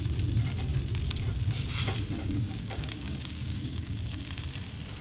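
Freshwater eel pieces sizzling and crackling on a wire grill over charcoal, with scattered sharp clicks and a louder crackle about two seconds in. A low rumble runs underneath.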